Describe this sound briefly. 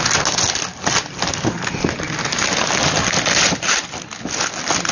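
Gift-wrap and tissue paper crackling and crumpling as a present is unwrapped by hand. It comes in busy bouts with short lulls.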